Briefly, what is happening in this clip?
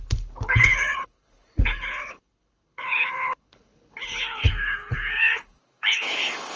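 Cat meowing over and over, some calls short and some drawn out and wavering.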